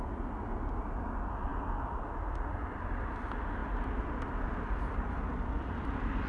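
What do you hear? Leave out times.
Airbus A330-300 airliner's jet engines rumbling steadily as it climbs away after takeoff.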